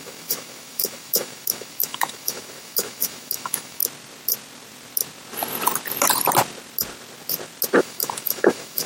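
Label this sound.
computer mouse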